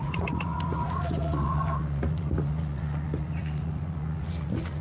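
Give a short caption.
Scattered sharp taps and knocks of goats' hooves moving on plastic feed tubs and straw.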